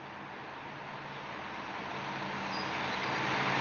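Audi R8 e-tron electric sports car approaching, a rushing of tyre and road noise that grows steadily louder as it nears, with a faint low hum beneath and no engine note.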